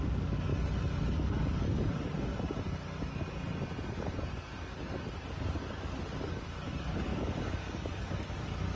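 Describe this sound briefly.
Side-by-side UTV engine running under way on a dirt trail, heard from on board, mixed with tyre and wind noise; the engine note rises and falls as it drives.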